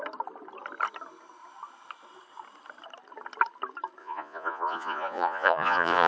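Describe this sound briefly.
Scuba diver breathing through a regulator underwater.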